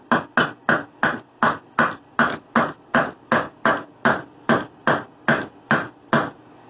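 Steady tapping with a hammer and a wooden tapper, driving a new ball bearing down onto the spindle of a Makita cordless drill clamped in a vise: about three sharp knocks a second, stopping shortly before the end.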